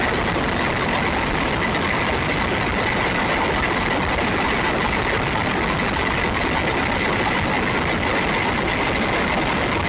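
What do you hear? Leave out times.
RC buggy's motor and gears whining steadily, its pitch creeping slowly up, over a constant rush of tyre and wind noise on the rough road, heard from a camera mounted on the car.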